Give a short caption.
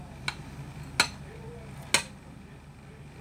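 Metal cutlery tapping on the crisp baked puff pastry lid of a soup bowl.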